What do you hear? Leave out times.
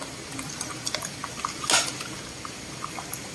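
Two baby monkeys chewing corn kernels picked from a hand, with faint scattered clicks and crunches.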